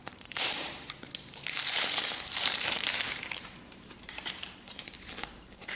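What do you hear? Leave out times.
Printed plastic shrink-wrap crinkling and tearing as it is peeled off a plastic surprise egg.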